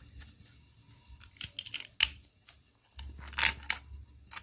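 A kitchen knife scraping scales off a soaked salt fish in a metal bowl, making a run of short, irregular scrapes and clicks. The scales come away easily, loosened by the hot-water soak.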